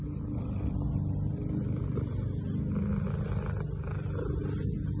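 Domestic cat purring steadily close to the microphone: a continuous, finely pulsing low rumble.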